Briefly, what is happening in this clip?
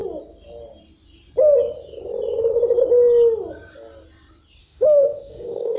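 Caged ringneck dove (puter) cooing in long, drawn-out phrases.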